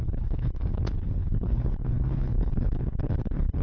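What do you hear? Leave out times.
VAZ 2114's four-cylinder engine running hard, its note rising and falling, heard from inside the cabin, with noise and scattered knocks from the car driving over a rough dirt track.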